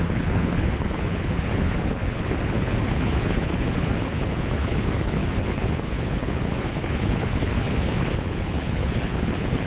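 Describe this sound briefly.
Rally car at speed on a gravel stage: engine running hard under a heavy rush of wind buffeting the microphone and gravel road noise.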